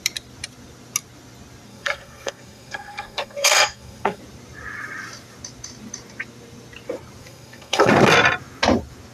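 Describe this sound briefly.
Small plastic and metal parts of a toy train engine being handled and taken apart, making scattered light clicks and taps. Four louder clatters come as pieces are set down on the table.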